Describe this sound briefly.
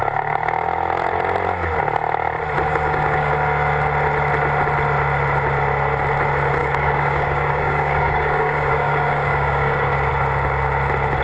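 Motorcycle engine running at road speed with wind noise on the microphone.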